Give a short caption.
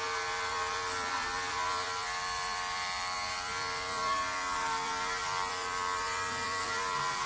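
Electric hair trimmer running with a steady, even buzz as it is worked over the scalp to shave the head.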